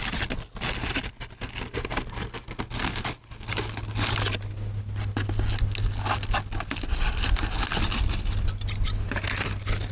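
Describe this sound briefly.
Thin plastic bags crinkling and rustling in irregular bursts as they are handled and pulled away from a grafted branch.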